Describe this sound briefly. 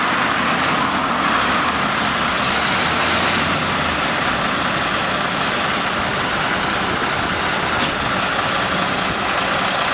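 Steady motor-vehicle noise: engines running and road traffic passing, without any siren.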